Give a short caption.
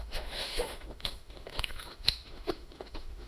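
Close-miked chewing of a mouthful of braised pork, with wet mouth noises and sharp clicks at irregular intervals.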